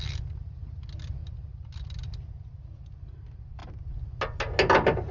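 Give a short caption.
Metal clinks, scrapes and rattles of an alternator being shifted by hand on its mounting bracket and a ratchet wrench being handled.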